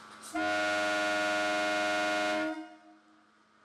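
An EMU local train's horn sounding one very loud, steady blast of about two seconds, starting about half a second in and cutting off sharply, with a short fading echo after.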